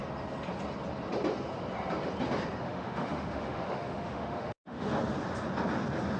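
Train running, heard from inside the carriage: a steady rumble of wheels on rails with some clatter. The sound cuts out for an instant about four and a half seconds in, at an edit.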